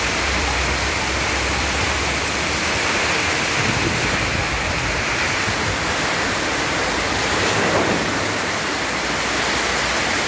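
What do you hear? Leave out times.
Heavy rain pouring down steadily, a dense even hiss.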